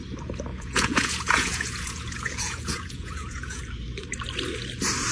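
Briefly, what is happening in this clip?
Pool water splashing and dripping as a golden retriever standing in the water dips its head and picks up a tennis ball in its mouth.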